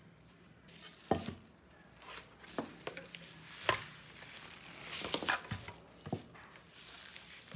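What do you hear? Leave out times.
Food sizzling in a frying pan.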